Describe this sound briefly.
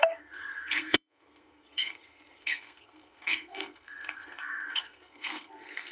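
Metal ladle knocking and scraping against a black wok as fried rice is stirred.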